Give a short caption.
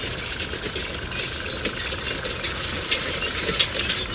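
Construction-site ambience of metalwork: frequent metallic clinks, clatters and ratcheting over a steady low rumble.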